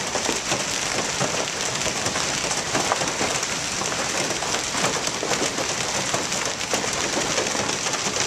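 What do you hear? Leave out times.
Hail and rain pelting a Chevrolet truck, the tarp over its windshield and a concrete driveway: a steady, dense clatter of countless small ticks.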